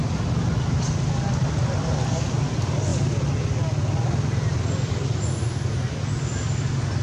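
A steady, low-pitched rumble that holds level throughout, with faint, indistinct voices in the background.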